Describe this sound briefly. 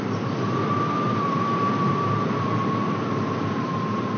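Wind rumbling around a wooden tower.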